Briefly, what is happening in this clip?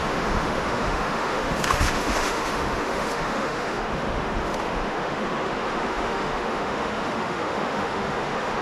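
River rapids rushing steadily.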